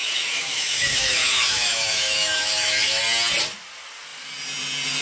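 Angle grinder with a cutoff wheel cutting a steel motorcycle rear fender: the motor's pitch sags as the wheel bites into the metal and recovers. The cut stops abruptly a little under four seconds in, then the grinder runs on, growing louder.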